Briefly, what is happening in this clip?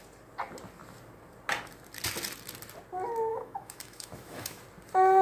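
Infant hiccupping.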